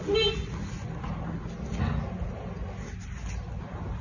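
Background road traffic with a steady low rumble, and one short vehicle horn toot about half a second in.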